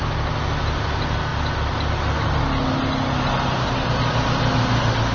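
Semi-truck diesel engine running at low speed as the truck turns slowly, heard from inside the cab as a steady low drone.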